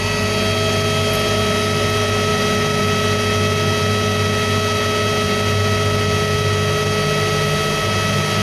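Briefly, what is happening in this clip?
Electric motor fed by a variable frequency drive running under load.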